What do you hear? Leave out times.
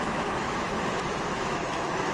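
Jet noise from a formation of Aermacchi MB-339 trainers with single turbojet engines flying past.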